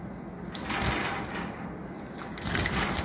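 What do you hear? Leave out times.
Green-cheeked conure bathing in a shallow dish of water.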